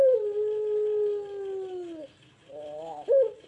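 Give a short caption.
Puter pelung (ringneck dove) cooing: a quick rolling stutter.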